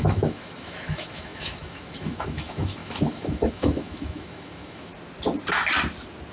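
Kittens playing on and around a cardboard scratcher: scattered soft thuds and scuffles of paws, with a louder scratchy scrabble about five and a half seconds in.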